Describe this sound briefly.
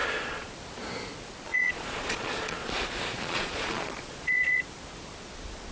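Fish finder's fish alarm beeping at one high pitch, the sign that the echo sounder is picking up fish below the boat.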